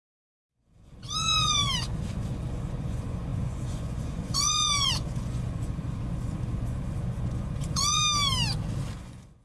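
Gray tabby kitten meowing three times from inside a mesh pet carrier, each meow high and falling in pitch, over the steady low rumble of a car cabin on the move.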